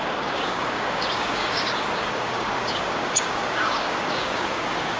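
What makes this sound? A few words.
birds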